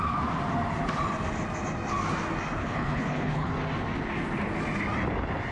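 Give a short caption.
Electric go-kart driven hard on a smooth indoor track, its tyres squealing in a wavering tone through the turns over the kart's rumbling running noise.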